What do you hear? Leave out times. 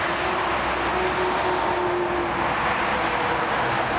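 Dense motorway traffic of heavy lorries and cars passing at speed: a steady, unbroken wash of tyre and engine noise.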